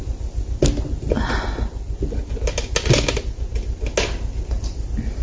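Light handling noises: a few sharp clicks and taps, the loudest about a second in, with a brief rustle in between.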